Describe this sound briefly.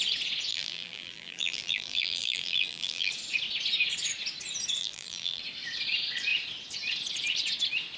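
Many birds chirping and singing at once, a busy continuous chorus of short calls and trills.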